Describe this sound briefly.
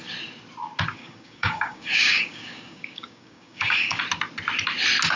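Typing on a computer keyboard.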